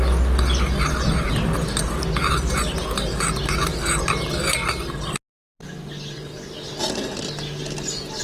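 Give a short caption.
Crinkling of a paper dye sachet as it is opened and emptied. After a cut, a metal spoon stirs dye into hot water in a ceramic bowl with light clinks over a low hum.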